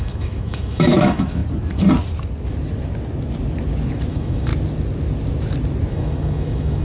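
Two short clatters of metal cooking pots and utensils about a second apart, over a steady high-pitched drone of insects.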